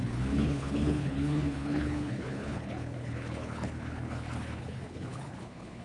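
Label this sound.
motorcycle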